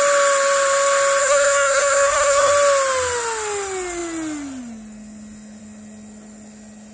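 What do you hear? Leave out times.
Small brushed DC motor whining under a potentiometer and MOSFET speed controller.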